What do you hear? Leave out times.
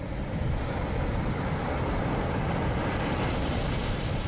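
Small waves breaking and washing up a sandy beach.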